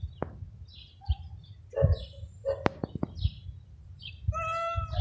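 Cats meowing faintly: a few short mews, then one longer, drawn-out meow near the end, with a few light clicks.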